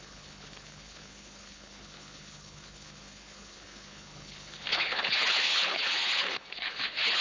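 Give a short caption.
Old optical film soundtrack with a steady hum and hiss.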